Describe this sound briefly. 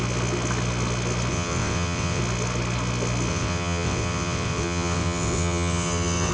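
Steady low electrical hum over a faint even hiss.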